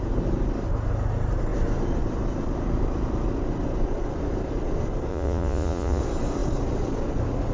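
Motorcycle engine running steadily on the move, with an even hum of road noise.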